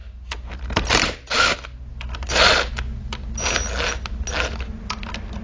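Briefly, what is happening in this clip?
Tool work on the clutch spring bolts of a KTM SX 125 two-stroke, done through a socket on a long extension: a series of separate clicks and knocks.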